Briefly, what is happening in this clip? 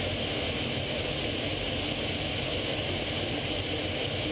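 Steady engine and airflow noise of an aircraft in flight, heard from inside the cockpit, unchanging throughout.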